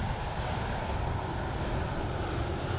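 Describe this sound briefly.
Airliner engines running continuously, heard through heavy wind buffeting on the microphone.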